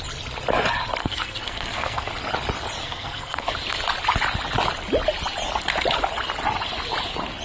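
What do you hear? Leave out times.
Thick pond mud and shallow muddy water squelching and splashing as hands dig and grope through it for fish, with irregular wet slaps and sloshes.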